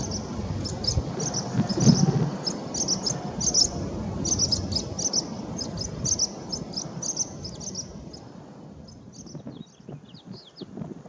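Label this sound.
swallow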